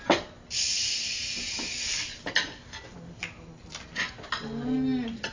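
Cutlery and plates clinking and tapping during a meal, in separate clicks. About a second in, a steady high hiss lasts a little over a second, and a brief voice is heard near the end.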